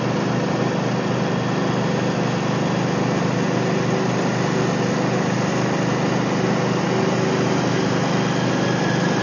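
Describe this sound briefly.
Hot-water pressure washer's engine running steadily at full speed, with the hiss of hot water spraying from a flat surface cleaner onto concrete.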